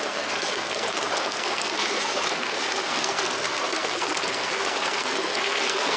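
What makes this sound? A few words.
water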